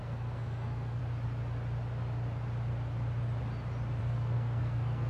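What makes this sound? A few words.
diesel locomotive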